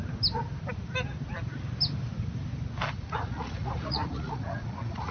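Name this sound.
goose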